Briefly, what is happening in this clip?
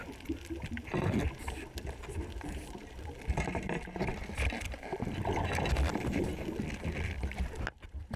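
Underwater, heard through a camera housing.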